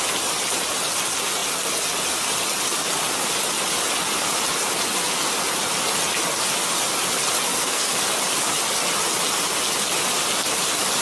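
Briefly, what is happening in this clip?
Steady rain falling, an even hiss with a few louder single drop impacts.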